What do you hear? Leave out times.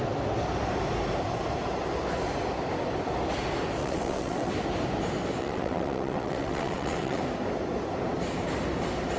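New York City subway R62A train running on the rails: a loud, steady rumble of wheels and running gear.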